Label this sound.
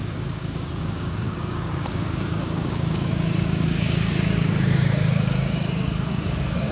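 vehicle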